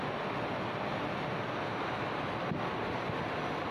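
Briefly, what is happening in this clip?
Vertical multistage stainless-steel high-pressure pump of a reverse-osmosis water plant running, a loud, steady noise of motor and pump.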